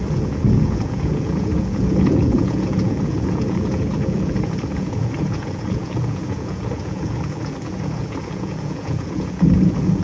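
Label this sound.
thunder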